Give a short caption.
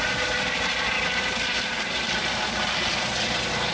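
Helicopter flying overhead, its rotor and turbine engine running steadily with a high whine over the rotor noise.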